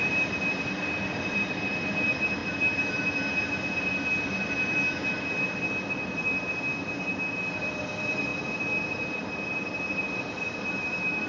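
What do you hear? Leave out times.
Norfolk Southern train rolling past unseen, its wheels giving a steady high-pitched squeal over the rumble of the cars. The sound grows louder as it begins.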